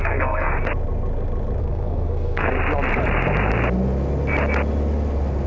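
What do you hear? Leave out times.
Piper PA-28 light aircraft's engine running at taxi power, a steady low drone heard from inside the cockpit.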